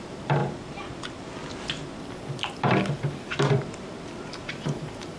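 Water splashing and dripping in a stainless steel pot as a monkey's hands paddle and push a large toy egg around in it. There are a few sharper splashes, the loudest around three seconds in.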